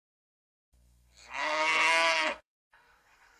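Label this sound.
cow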